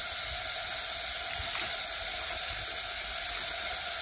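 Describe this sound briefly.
Onions and other chopped vegetables frying in hot desi ghee in a kadhai: a steady sizzle.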